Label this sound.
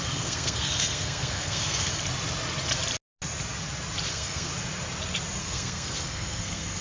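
ambient noise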